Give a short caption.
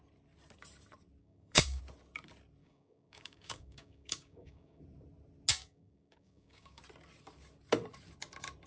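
Handling a Huglu XR7 12-gauge shotgun, its box magazines and parts in a foam-lined hard plastic case. Sharp clicks and knocks come at irregular intervals over softer rustling.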